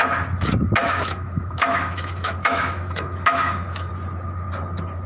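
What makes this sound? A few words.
hammer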